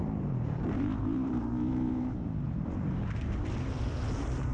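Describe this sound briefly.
Honda motocross bike engine revving up and down repeatedly as the rider accelerates, shifts and backs off.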